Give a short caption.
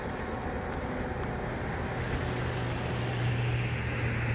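Freight train rolling away down the track.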